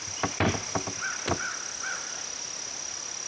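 Parts of an XOP Vanish Evo cast-aluminum hang-on treestand knocking and clicking as the frame and seat are handled, with one sharp, loud knock about half a second in and lighter clicks around it. A steady high insect drone runs underneath.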